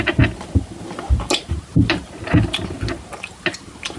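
Irregular small clicks and taps from fingers picking and fiddling at a Mentos packet while trying to get it open, with a few dull low knocks.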